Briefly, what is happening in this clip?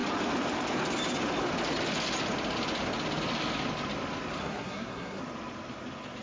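Class 08 diesel-electric shunting locomotive, with its six-cylinder English Electric diesel engine, running slowly past at close range.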